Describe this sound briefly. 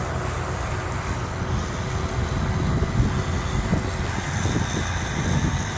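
Kubota farm tractor's diesel engine running steadily under load as it pulls a plough through dry, clodded soil.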